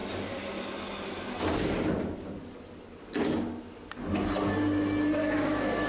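A sharp click as the car button of a DEVE hydraulic elevator is pressed about three and a half seconds in, then about a second later the elevator's hydraulic pump motor starts and runs with a steady hum.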